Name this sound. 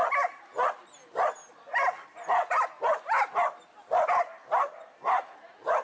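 dog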